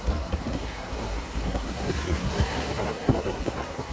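Steady low rumble of wind buffeting the microphone, mixed with the road noise of a moving vehicle and street traffic.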